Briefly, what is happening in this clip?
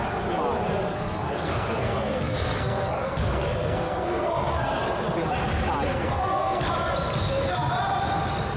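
Basketball game sounds in a large gym: the ball bouncing on the hardwood floor, sneakers squeaking and players calling out, all echoing in the hall.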